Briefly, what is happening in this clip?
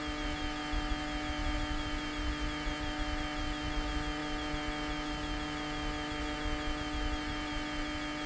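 Steady electrical hum made of several fixed tones, with a low uneven rumble underneath; it does not change.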